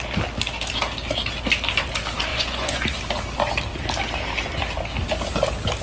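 Two basset hounds eating from ceramic bowls: a faint, steady run of wet licking and chewing clicks as their muzzles work the food.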